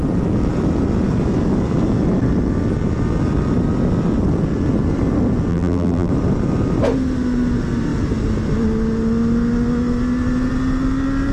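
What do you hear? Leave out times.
Suzuki Bandit 600's inline-four engine and exhaust pulling hard through the gears. The pitch climbs, drops sharply at each gear change and climbs again, about half a dozen times.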